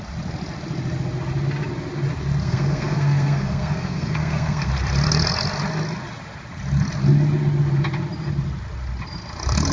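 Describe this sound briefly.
Jeep CJ7 engine pulling under load as it crawls up a steep slickrock ledge. It revs up in several surges.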